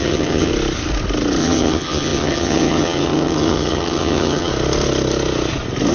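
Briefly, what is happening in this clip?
Dirt bike engine running under load, its pitch rising and falling with the throttle and easing off briefly several times before pulling again.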